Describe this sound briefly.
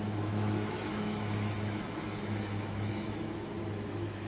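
Twin-engine propeller airplane's engines running at takeoff power during the takeoff roll: a steady, deep drone that slowly gets quieter.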